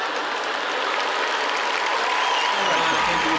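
Large audience applauding and laughing: dense, steady clapping from many hands.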